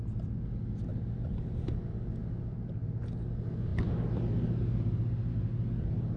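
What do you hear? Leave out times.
Outdoor air-conditioner condenser unit running with a steady low hum, with scattered knocks and rubs from handling the phone.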